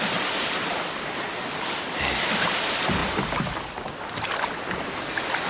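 Sea washing against a pebble beach, with wind, as a steady rushing noise. A few dull thumps come about halfway through, and a few sharp clicks of pebbles near the end.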